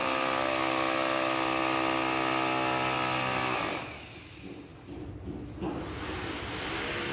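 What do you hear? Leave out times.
Handheld electric drill running at steady high speed against a window frame, its motor whine holding an even pitch.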